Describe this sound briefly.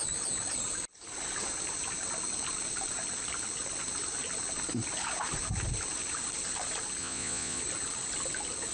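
Shallow jungle stream trickling, under a steady high-pitched drone of insects.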